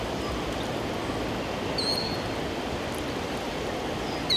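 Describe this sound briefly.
Floodwater rushing steadily across pavement and over a concrete edge, with bird calls and chirps over it.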